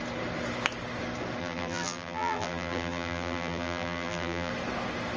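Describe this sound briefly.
A steady electrical hum with a few sharp clicks and taps scattered through it.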